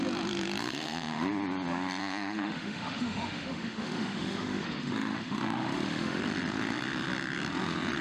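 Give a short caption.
Several motocross dirt bikes racing, their engines revving up and down through throttle changes and shifts, with the sounds of different bikes overlapping as they pass.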